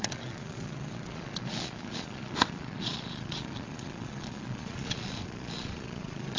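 Small fire of dry twigs crackling, with sharp irregular pops and snaps over a steady low hum.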